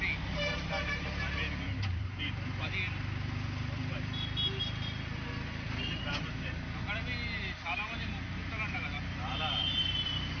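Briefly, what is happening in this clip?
Auto-rickshaw engine running as heard from inside its open cabin while it drives through traffic, with vehicle horns sounding at times.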